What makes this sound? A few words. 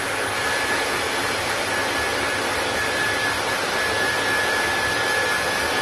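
hair dryer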